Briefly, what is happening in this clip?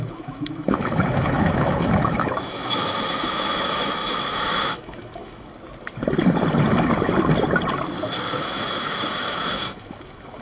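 Scuba regulator breathing picked up through the camera's underwater housing.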